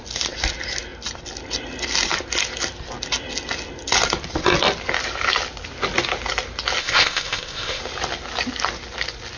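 Thin plastic wrapping being crinkled and torn open by hand, in a run of irregular crackles that is loudest about four and a half seconds in.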